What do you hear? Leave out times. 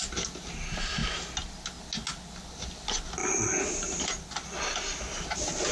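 Scattered small clicks and taps of a screwdriver and fingers working on the plastic backplate of a programmable room thermostat while it is being wired, with a couple of duller knocks among them.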